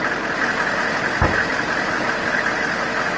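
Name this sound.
missile launch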